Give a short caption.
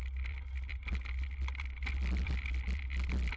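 Hardtail mountain bike descending a leaf-covered dirt trail: wind rumbling on the bike-mounted camera's microphone, with tyres crunching over leaves and frequent knocks and rattles from the bike over bumps.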